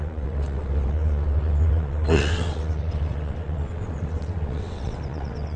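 Outdoor waterside ambience: a steady low rumble, one short breathy sound about two seconds in, and a few faint high chirps near the end.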